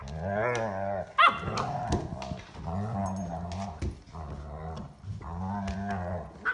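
Airedale terriers play-growling at each other: several low drawn-out growls of about a second each, with a short high yelp about a second in.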